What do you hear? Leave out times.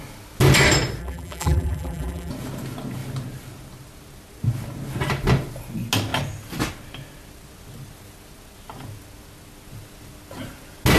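Lathe tool holder and key knocking against the toolpost as a cutting tool is fitted.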